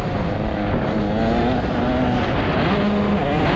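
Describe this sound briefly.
Motocross bike engine revving, its pitch rising and falling again and again as the throttle is worked.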